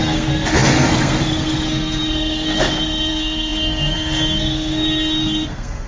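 A vehicle engine idling, heard from inside the cab, with a steady tone held for about six seconds that stops suddenly. A sharp knock comes about half a second in, and a short hiss near the end.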